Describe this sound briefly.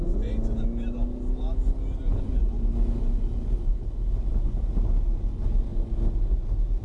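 Ferrari 488's twin-turbo V8 heard from inside the cabin under hard acceleration.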